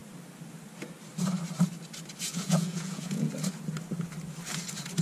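EGR valve being wiggled and tugged by hand in the engine bay: irregular clicks and knocks, starting about a second in. The valve is still held by a bolt, so it doesn't come free.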